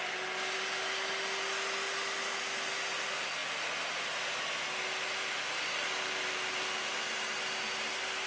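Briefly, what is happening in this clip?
Circular saw running steadily while ripping a bevel along the edge of a thick wooden board, its motor whine wavering slightly in pitch under load.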